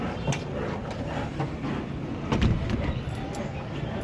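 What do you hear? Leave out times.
Steady background street noise, with footsteps and clicks and knocks from a glass shop door being handled.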